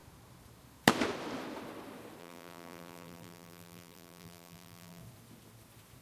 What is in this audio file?
Fireworks recorded at night, from my balcony. It was August 1st, our national holiday in Switzerland.
Recorded with a Tascam DR-05. No post-process.